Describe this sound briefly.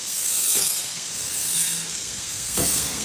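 Horizontal flow-wrap packing machine running.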